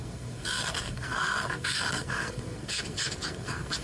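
Felt-tip marker rubbing on coloring-book paper: a quiet run of short back-and-forth coloring strokes, starting a little over half a second in.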